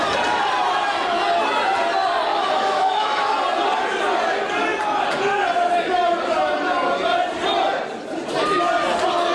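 Boxing crowd shouting and yelling, many voices at once, dipping briefly about seven and a half seconds in.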